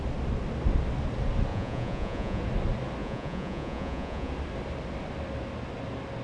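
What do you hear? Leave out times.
Water-damage drying equipment, several air movers and dehumidifiers, running together: a loud steady rush of fan noise with a faint steady hum.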